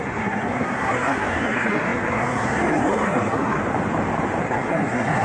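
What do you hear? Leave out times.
Road traffic on a city street: cars driving past close by, their tyre and engine noise rising and falling in a series of swells.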